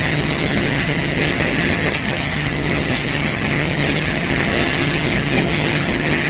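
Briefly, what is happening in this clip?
Steady, dense machinery noise of an automatic brake pad back plate production line and its stamping presses running, with no distinct press strokes standing out.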